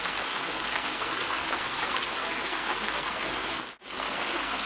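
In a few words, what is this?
water feature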